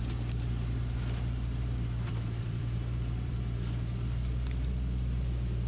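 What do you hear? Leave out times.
Dongfeng logging truck's diesel engine running steadily at low speed under a full load of acacia logs, a deep even drone. Occasional light clicks and snaps sound over it.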